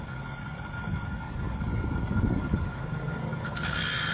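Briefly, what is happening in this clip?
Handsaw teeth ground one at a time against an abrasive wheel spun by an electric motor.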